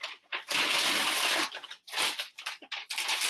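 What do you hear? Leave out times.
Shipping mailer crinkling and rustling in irregular bursts as a folded garment is stuffed into it and the package is handled.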